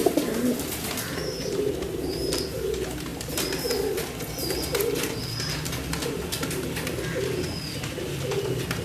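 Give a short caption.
Sialkoti pigeons cooing over and over in a cage, a low murmuring coo that goes on throughout.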